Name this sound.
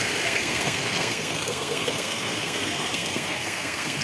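water fountain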